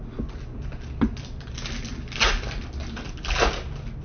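Sealed foil trading-card packs being handled and picked up: soft crinkling, a faint click about a second in, and two short, louder rustles near the middle and near the end.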